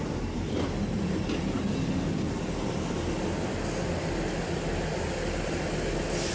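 Class 158 diesel multiple unit running slowly past along the platform as it comes in to stop, a steady rumble from the train with two sharp clicks about a second in. A burst of hiss comes near the end.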